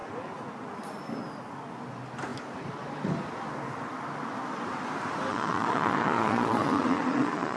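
Street traffic noise, with a vehicle passing that swells up over the last few seconds and eases off near the end.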